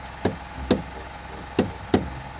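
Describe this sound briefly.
Hands knocking and tapping on the rear window glass while wet tint film is smoothed onto it: a series of sharp knocks, several in quick pairs, over a steady faint hum.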